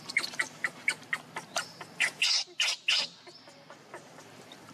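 Baby macaque calling: a quick run of short, high squeaks, then three louder, longer squeals about halfway in.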